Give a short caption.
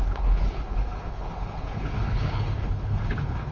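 Hushed whispering in a hunting blind, with a steady low rumble and several sharp small clicks and knocks from movement.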